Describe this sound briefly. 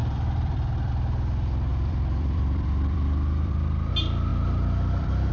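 Motorcycle engine running steadily on an uphill ride, with a heavy low rumble and a thin whine that slowly rises.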